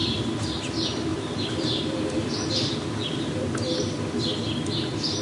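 Bullock's orioles giving short, harsh chirping calls, repeated about two to three times a second.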